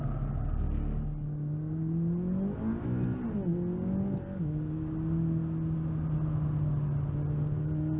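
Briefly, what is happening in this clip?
McLaren 540C's twin-turbo V8 heard from inside the cabin at track speed. It repeatedly climbs in pitch under acceleration and drops back at each gear change.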